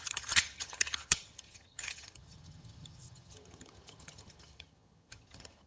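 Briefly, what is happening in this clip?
Plastic wrapping crinkling and tearing as a Kinder Joy toy capsule is peeled open by hand.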